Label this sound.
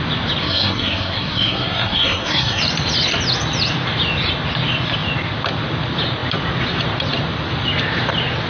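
bird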